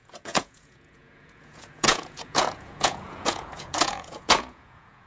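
Plastic snowboard slapping and scraping on asphalt as the rider presses and hops it: three quick knocks at the start, then after a short pause a run of about six sharp slaps roughly half a second apart.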